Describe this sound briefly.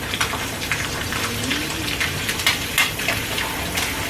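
Egg white sizzling in a hot oiled frying pan on a gas burner: a steady crackle with scattered pops.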